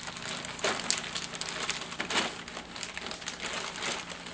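Clear plastic bags crinkling in irregular crackles as bagged plastic model-kit parts are handled and moved.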